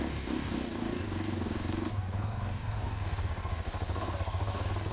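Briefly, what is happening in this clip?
Kawasaki KLX230SM's single-cylinder four-stroke engine, fitted with a Delta Barrel4-S silencer, running under way at low speed on a rough dirt track. Its note steps up and down a few times with throttle and gear changes. Tyre and wind noise run underneath.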